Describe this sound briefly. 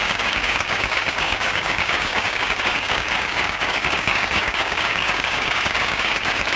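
Studio audience applauding: dense, steady clapping with no break.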